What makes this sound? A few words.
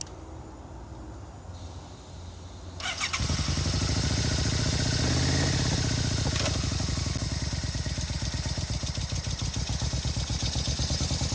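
motorcycle engine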